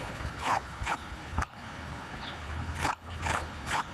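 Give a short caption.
A kitchen knife cutting slivers off a carrot against a wooden board.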